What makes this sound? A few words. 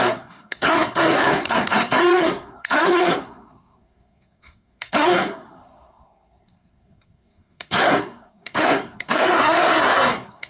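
electric motor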